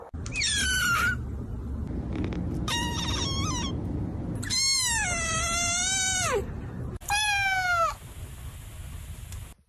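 Kittens meowing: four separate high meows, the third drawn out for about two seconds and the loudest.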